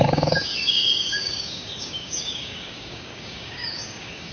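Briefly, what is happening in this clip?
A big cat roaring.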